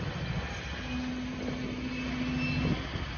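GE wide-cab diesel locomotive running close by as it moves past, a loud steady engine-and-fan noise with a steady hum that sets in about half a second in. The sound cuts off suddenly near the end.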